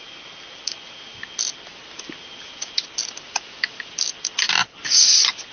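Card and paper being handled and pressed down on a craft desk: scattered light clicks and taps, then a louder rustle of paper about four and a half seconds in.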